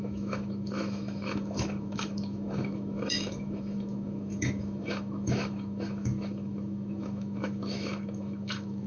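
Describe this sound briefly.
Forks clinking and scraping on dinner plates during a meal, in scattered light taps with a few sharper clinks, and some chewing. A steady low hum runs underneath.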